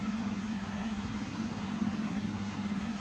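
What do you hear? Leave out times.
Steady low hum throughout, with no change in pitch or level.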